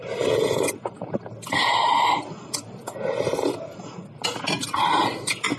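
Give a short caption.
Close-miked eating of fried pakoras: chopsticks clicking and scraping against a plate and mouth sounds of chewing, heard as frequent short clicks.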